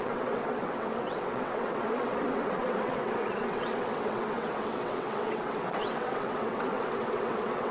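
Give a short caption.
Honeybees of an opened hive colony buzzing in a steady, unbroken hum.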